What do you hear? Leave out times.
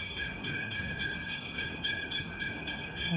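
Railway level crossing warning bells ringing continuously with a rapid, even clang, warning that a train is approaching. Beneath them runs a low rumble.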